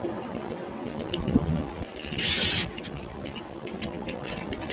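Wind and sea noise around a spinning rod and reel under load while a hooked fish is fought, with a short hissing rush about halfway through and a run of small clicks in the second half.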